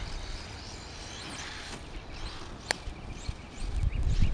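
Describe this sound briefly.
HPI Savage XS Flux 4WD mini monster truck running on a 2S LiPo, its brushless motor and gear drivetrain whirring and rattling as it drives across grass at a distance.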